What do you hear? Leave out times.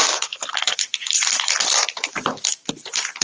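Wrappers of sealed baseball card packs crinkling as the packs are handled and stacked, in irregular rustling bursts.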